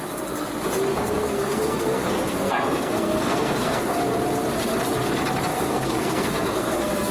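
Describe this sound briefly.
Car driving through deep floodwater, heard from inside the cabin.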